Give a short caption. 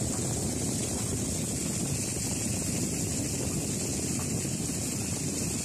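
Heavy tropical rain pouring down in a loud, steady hiss.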